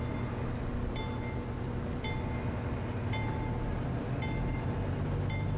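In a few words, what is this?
locomotive bell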